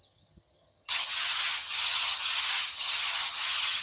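Hand sanding or scraping of a plastered wall: loud rasping strokes, about two a second, that start abruptly about a second in. This is preparation of the old paintwork for repainting.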